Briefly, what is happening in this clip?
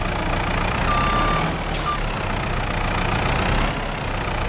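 Truck engine running while manoeuvring, its speed rising and falling a few times. A reversing beeper sounds in runs of regular high beeps, and a few short sharp noises, likely air brakes, cut in.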